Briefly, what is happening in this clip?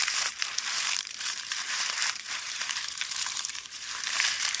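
A soft white pad in thin, crinkly white wrapping, squeezed and kneaded in the hand: a continuous crinkling rustle full of small crackles.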